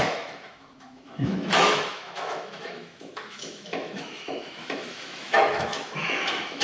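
Knocks, clunks and rattle of a Tesla Model 3's front fender and wheel-well parts being handled and fitted by hand, with a few sharp knocks, the loudest near the start and about one and a half seconds in.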